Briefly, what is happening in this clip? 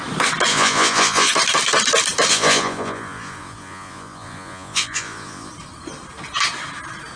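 A toy pistol clicking rapidly as stand-in gunfire.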